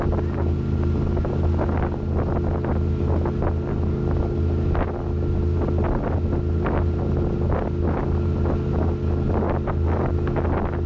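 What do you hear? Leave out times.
Tour boat's engine droning at a steady speed while under way, with water rushing in the wake and wind buffeting the microphone.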